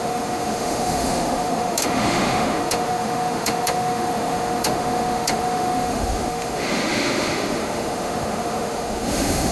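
Radio hiss with a steady tone running through it from a Harman Kardon HK710 tuner whose AM transformers are being aligned, with about six sharp crackles in the first half. The hiss swells twice, about two-thirds of the way in and again near the end.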